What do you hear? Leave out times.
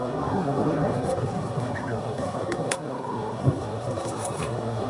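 Steady low background rumble.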